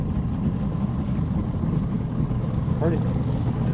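Boat motor running steadily at slow trolling speed, a continuous low rumble, with water and wind noise over it.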